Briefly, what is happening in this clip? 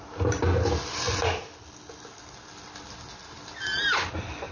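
Electric roti maker's hinged metal lid clattering as it is brought down and pressed onto dough balls.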